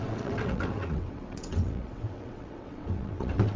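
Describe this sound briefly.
Clicking keystrokes on a computer keyboard as someone types, faint and irregular.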